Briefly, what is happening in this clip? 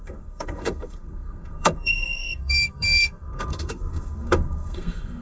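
Inside a Volvo FH460 truck cab: scattered clicks and knocks of switches and fittings over a steady low hum.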